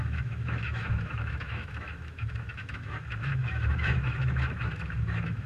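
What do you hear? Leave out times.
A stock 1998 Toyota 4Runner driving over a dirt motocross track, heard from a camera on its hood: a steady low rumble of engine and tyres with scattered crackling above it.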